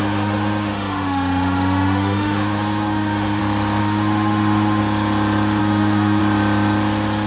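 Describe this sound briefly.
Timberjack 230 skidder's Detroit Diesel engine running under steady high throttle.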